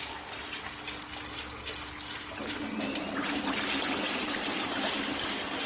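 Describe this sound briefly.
Water bubbling and churning in a pond filter's aeration chamber, air rising through floating kaldnes filter media, over a steady low hum from the electric air pump.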